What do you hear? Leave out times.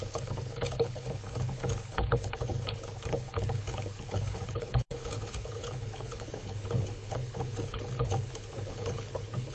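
Rock pigeons pecking birdseed off a wooden railing: a run of small irregular taps and clicks over a steady low hum.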